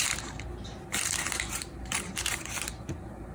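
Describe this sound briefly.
Aluminium foil crinkling in several short spells as hands scoop cubes of cheese off it, with a brief murmur of voice early on.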